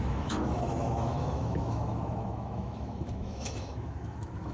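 Pickup truck engine idling with a low, steady rumble. Two sharp thumps come about a quarter second and half a second in, and a lighter knock follows about one and a half seconds in.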